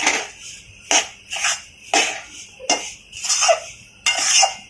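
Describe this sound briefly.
A spatula scraping around a kadhai, stirring coarse-ground urad and moong dal flour as it roasts in ghee.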